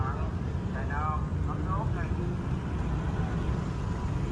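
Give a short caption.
Steady low wind noise on the microphone and road traffic noise while riding an electric scooter through city streets.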